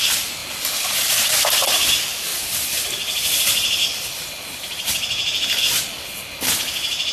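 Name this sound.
insects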